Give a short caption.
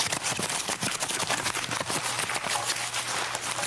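Recyclable packaging being crumpled and crinkled by hand, a dense continuous crackle.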